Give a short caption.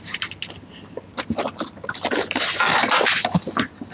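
Close handling noise of headphones and their cable: scattered rustles and small clicks as the headphones are settled on and the cable's plug is pushed into the Chord Mojo's headphone socket.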